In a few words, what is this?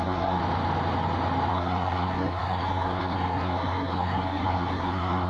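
diesel locomotive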